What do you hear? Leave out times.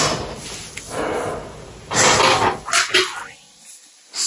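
Handling noise from a full-face snorkel mask being pulled on and adjusted: plastic and silicone rubbing against the face and hair.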